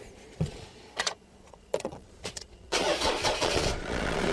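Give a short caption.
Ford Ranger started: a few sharp clicks and knocks.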